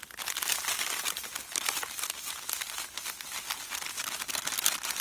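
Fine dry carp groundbait being poured from a plastic bag into a plastic bowl: a steady rustling hiss of the crumb, mixed with the crinkle and crackle of the bag being handled.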